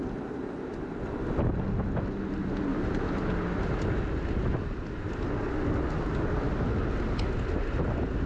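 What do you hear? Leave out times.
Wind rushing over an action camera's microphone while riding an electric moped, with tyre and road noise underneath.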